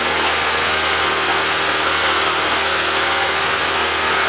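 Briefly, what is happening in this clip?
Cessna 172's piston engine and propeller in cruise, heard inside the cabin: a loud, steady drone with wind rush over the airframe.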